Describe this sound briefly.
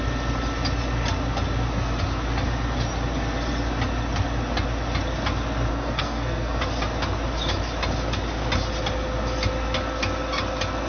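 Diesel engine of a crawler-mounted drainage tile plow running steadily under load as it lays corrugated plastic drain pipe.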